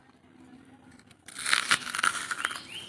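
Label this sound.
charcoal crunching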